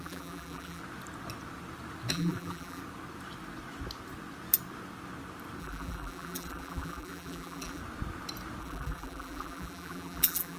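A spoon clinking against a bowl of rice porridge while it is being eaten: a few sharp, scattered clinks, the loudest about four seconds in and again near the end, over a steady faint hum.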